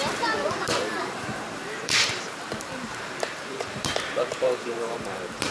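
Three sharp hits of hands and forearms on a volleyball during a rally, a second or two apart, the second the loudest. Faint voices of players sound underneath.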